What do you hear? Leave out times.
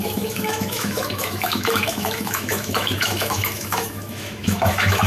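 Water pouring from a plastic bottle into a pan of tomato rasam base, a faint steady pour.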